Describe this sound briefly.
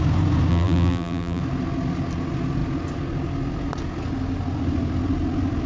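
Commercial kitchen noise: a low machine hum with scattered clicks and scrapes as a metal spatula lifts toasted burger buns off a flat-top griddle.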